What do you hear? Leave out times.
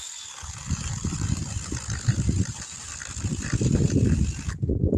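Battery-powered Seesii PS610 pole saw's brushless motor and 6-inch chain spinning up with a short rising whine and cutting through a roughly inch-and-a-half dead pecan limb.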